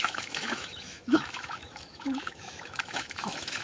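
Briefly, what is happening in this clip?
Hands groping and splashing in a shallow pool of muddy water, making a continuous run of small irregular splashes, drips and trickles, with small fish stirring in the water.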